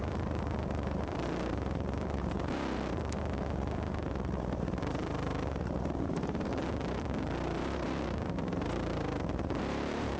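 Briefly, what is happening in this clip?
The four-stroke single-cylinder engine of a 2007 Yamaha YZ450F dirt bike, running loud and close, its pitch rising and falling as the throttle opens and closes.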